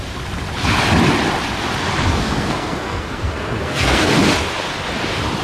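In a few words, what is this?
sea waves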